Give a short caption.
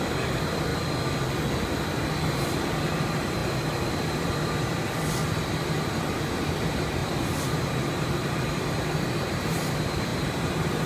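HAS Group Ram X2 textile fabric-processing machine running: a steady mechanical hum with a constant high whine.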